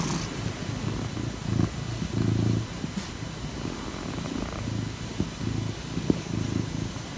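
Black-and-white domestic cat purring softly while being stroked, a faint low rumble that swells and fades in regular pulses.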